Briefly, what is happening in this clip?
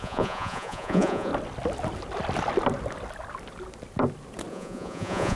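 Water sloshing against the side of a boat and around a landing net held in the river, with a few sharp knocks.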